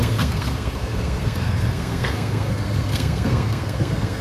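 A steady low machine-like hum, with scattered light clicks and clinks over it.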